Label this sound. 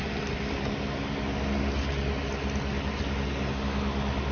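motor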